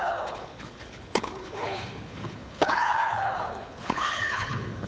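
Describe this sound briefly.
Tennis rally on a clay court.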